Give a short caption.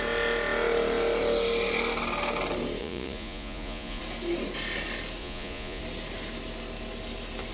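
Wood lathe running while a turning chisel cuts the spinning wood blank.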